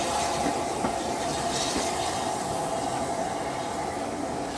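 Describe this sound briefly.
Southern Railway S15 class 4-6-0 steam locomotive No. 847 starting away.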